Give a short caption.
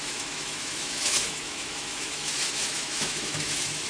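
Oil sizzling and bubbling steadily in a wide pan as karaage deep-fries.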